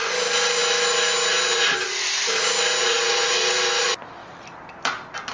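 Cordless 20V power tool with an abrasive attachment grinding paint off a steel car frame rail down to bare metal, running in three passes with brief breaks and stopping sharply about two-thirds of the way in. A few sharp metal clicks follow as the welder's ground clamp is fitted to the bare spot.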